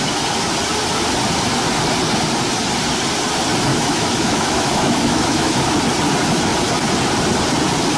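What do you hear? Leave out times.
Truck-mounted drum wood chipper running under load, chipping logs and branches: a loud, steady rushing noise with an engine underneath.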